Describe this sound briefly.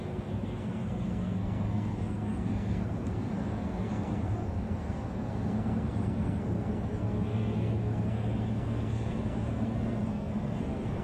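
Distant rumble of a Vande Bharat Express electric trainset approaching at high speed, growing slowly louder.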